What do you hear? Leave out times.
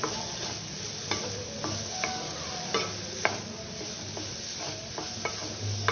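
Cauliflower, green peas and tomato frying with a steady sizzle in a non-stick kadai as a spatula stirs and scrapes through them. Light scattered knocks of the spatula on the pan.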